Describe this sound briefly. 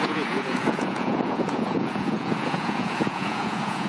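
Busy city street ambience: a steady wash of traffic noise with people talking nearby.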